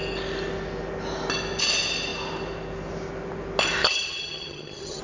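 Cast metal weight plates clinking and ringing against a curl bar as they are slid off between drop-set sets. There are a few sharp clinks, each with a short ring: two close together a little before two seconds in, and another pair about four seconds in.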